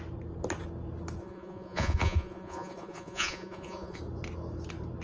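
Eggs being cracked into a mixing bowl: a few sharp taps and cracks. The loudest is a knock about two seconds in, with another tap about three and a half seconds in.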